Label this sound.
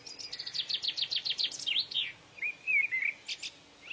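bird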